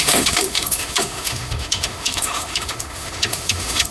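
A dog climbing metal playground steps: irregular light clicks and jingling from its claws on the steps and its studded collar, over a low rumble.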